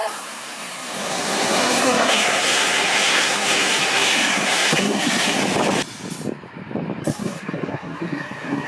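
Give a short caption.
Several trains passing at speed, each sounding its horn.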